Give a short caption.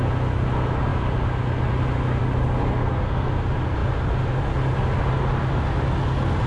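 Motor vehicle engine running steadily with road noise.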